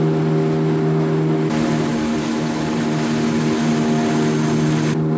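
Small boat's outboard motor running steadily: an even engine drone over a rush of wind and water. The rushing noise changes abruptly twice.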